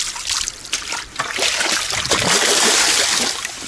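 Water splashing and trickling around a keepnet holding live carp. A few short knocks come first, and the splashing is loudest about halfway through.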